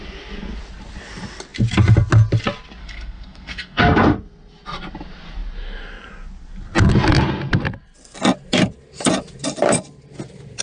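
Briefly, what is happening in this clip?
Pallet boards being levered off with a long-handled pallet-breaker bar: repeated loud wooden cracks and creaks as the boards split and come free, with knocks, scraping and clatter of loose boards and metal.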